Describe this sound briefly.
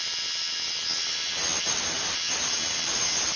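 Belt sander running steadily with a high whine, while a small piece of 316 stainless steel is pressed against the belt in short spells of grinding.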